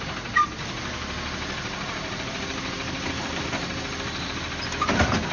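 Peterbilt 520 garbage truck's engine idling steadily while its Labrie Automizer hydraulic side arm lowers an emptied cart. A single sharp metallic clank about half a second in, and a cluster of knocks near the end as the cart is set down on the pavement.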